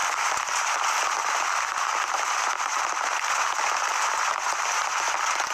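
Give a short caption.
Steady rain with a small campfire crackling.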